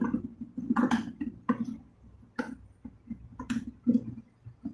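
Irregular clicks, knocks and rubbing of plastic as a toilet cistern's flush lever fittings are handled and fitted inside the empty plastic tank.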